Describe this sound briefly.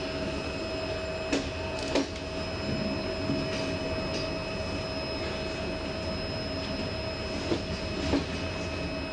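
Passenger train rolling along the track, heard from the rear of the last coach.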